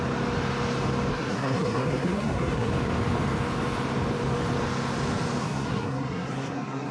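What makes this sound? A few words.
machinery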